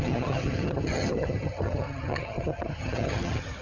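Wind buffeting a phone's microphone as a heavy low rumble, under a woman's voice.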